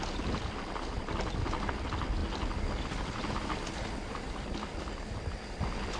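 Mountain bike being ridden along a rough trail: a steady rumble of wind on the microphone, with frequent clicks and rattles from the tyres and bike over the ground.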